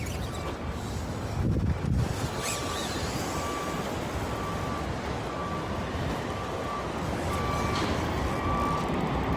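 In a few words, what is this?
reversing alarm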